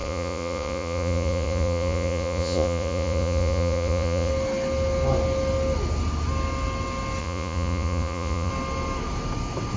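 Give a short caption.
Arduino-driven stepper motors of a drawer-slide CNC laser engraver whining steadily as they move the laser head. The tone breaks off and restarts a few times with small changes in pitch as the moves change, over a low hum.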